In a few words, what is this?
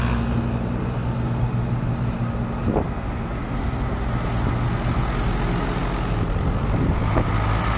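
tractor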